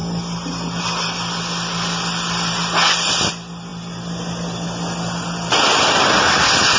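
Nitrogen gas hissing as it is blown through a refrigeration condenser coil from a hose into a cut copper tube, flushing it out. A short louder burst comes about three seconds in, and a loud, steady rush starts near six seconds.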